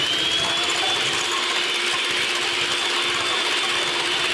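Electric hand mixer running steadily, its beaters whirring through a thin batter of eggs, oil and water in a stainless steel bowl, with a high motor whine that rises slightly as it comes up to speed and then holds. The motor sounds strained, as if about to die, though the cook says it isn't.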